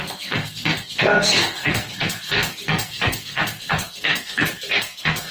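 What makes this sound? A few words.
footsteps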